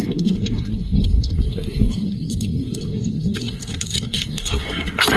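Wet tidal mud squelching, with small shells and stones clicking, as a hand digs through a mudflat. A low rumble runs underneath, and there is a louder squelching scrape near the end.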